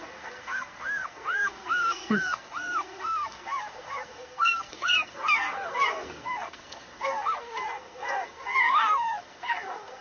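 A litter of 19-day-old puppies whimpering and crying, short high arched cries about two a second. From about halfway through, several puppies cry over each other. The crying is their fright at being out in the sun for the first time.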